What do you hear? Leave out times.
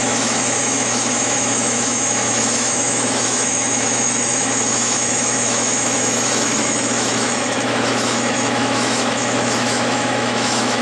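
Clausing metal lathe running with a steady motor hum while a hand-fed tool bit takes a light cut on a spinning mild steel cone point.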